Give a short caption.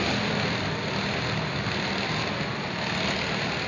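Several riding lawn mower engines running together as the derby mowers shove against each other.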